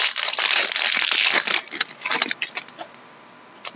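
Foil wrapper of a trading-card pack being torn open and crinkled for about two seconds, followed by a few light clicks and rustles as the cards are handled.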